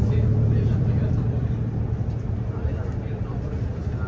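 Inside a moving city bus: the bus's engine and running noise make a steady low drone, loudest at first and easing slightly.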